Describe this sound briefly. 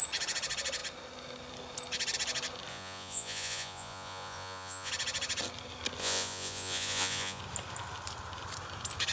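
A small songbird singing.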